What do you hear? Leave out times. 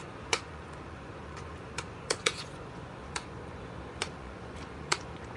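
Metal spoon knocking and clinking against a stainless steel frying pan while stirring a thick bean stew. About ten irregular clicks.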